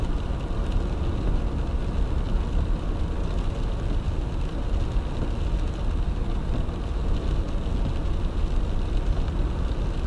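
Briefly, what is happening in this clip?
Steady low rumble of a car driving on a wet road, heard from inside the cabin: engine and tyre noise on rain-soaked tarmac.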